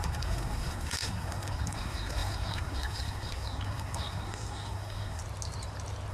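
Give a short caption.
Leonberger puppy gnawing a raw chicken frame: wet chewing with occasional sharp crunches of bone.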